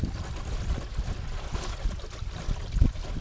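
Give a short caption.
Wind buffeting the microphone over the rush and slap of water along the hull of a small sailing canoe yawl under way, a gusty low rumble that rises and falls.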